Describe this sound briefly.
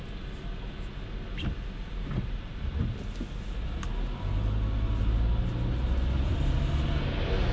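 Car driving on rain-wet city streets.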